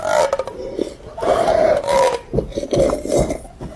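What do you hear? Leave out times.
A man gulping and slurping chicken noodle soup straight from the tin can, with loud swallowing and heavy breathing in irregular bursts.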